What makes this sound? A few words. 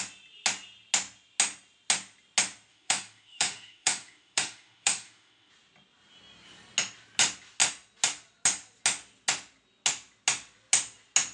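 hammer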